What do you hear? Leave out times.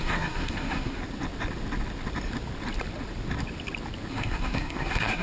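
Low wind rumble on the microphone, with scattered light knocks and small water splashes as a pike is lowered over the side of a small boat and released.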